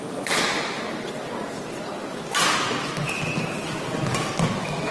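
Badminton rackets striking a shuttlecock twice, about two seconds apart, each a sharp crack that echoes in a large hall.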